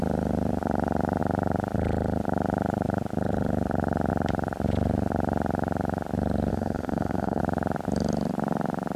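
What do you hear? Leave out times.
Domestic cat purring steadily.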